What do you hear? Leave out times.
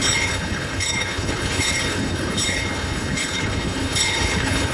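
Amtrak GE P42DC diesel locomotive running past close by, its engine rumbling.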